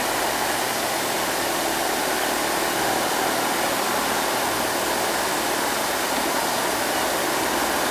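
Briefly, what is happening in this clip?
Road traffic on a steep bend: engines of loaded trucks running under load as they climb, with motorcycles passing.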